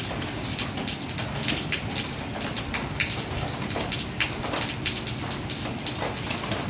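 Light rain dripping: a faint, continuous scatter of small irregular drop ticks.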